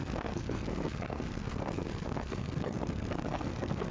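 Wind rumbling and buffeting on the microphone in uneven gusts, with a radio-controlled model Cessna 182 flying overhead, its propeller motor faint beneath the wind.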